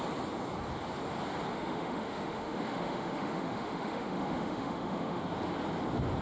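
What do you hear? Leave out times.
Surf washing in steadily and breaking against a rocky shore, with wind on the microphone.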